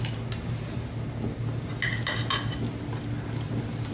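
Knife and fork clinking against a ceramic dinner plate while cutting pot roast: a few light clinks, with a quick cluster of them about two seconds in.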